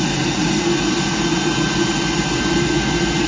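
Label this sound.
hot air station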